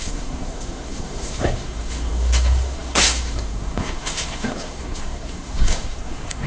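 Handling noises at a desk: scattered small clicks and knocks, with a louder short hiss-like burst about three seconds in and a brief low rumble just before it, over a faint steady hum.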